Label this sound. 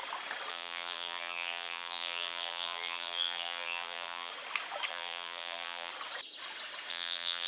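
birds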